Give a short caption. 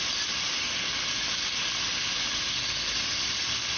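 Blended garlic and bandhania (culantro) frying in hot oil in a pot, giving a steady, even sizzle.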